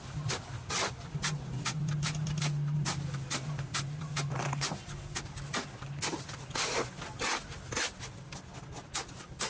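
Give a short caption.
Work noise in a concrete pipe factory.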